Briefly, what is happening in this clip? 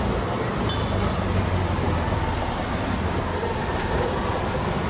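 Auto-rickshaw engine running steadily, heard from inside the open passenger cabin, with traffic and road noise around it.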